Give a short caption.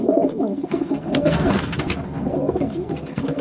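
Several Macclesfield tippler pigeons cooing at once in a small loft, their overlapping coos running throughout, with a few sharp clicks.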